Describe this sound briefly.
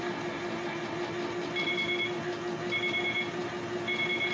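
Toy Miele washing machine running, its small electric motor whirring steadily.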